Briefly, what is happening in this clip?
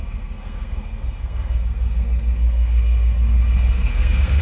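TasRail DQ-class diesel-electric locomotives hauling an empty ore train, a deep steady rumble that grows louder as they approach.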